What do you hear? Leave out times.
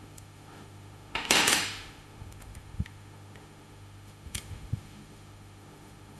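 Small metal lock-picking tools at an Avocet ABS euro cylinder lock: a few faint clicks.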